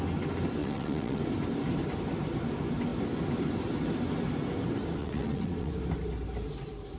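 Engine and road noise of a vehicle driving through town streets, heard from inside the cab: a steady low rumble that eases off about six and a half seconds in.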